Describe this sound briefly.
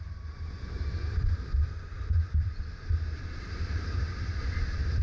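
Sodi RSX2 electric go-kart heard from onboard at speed: a thin high whine that drifts in pitch as the speed changes, over tyre and road noise.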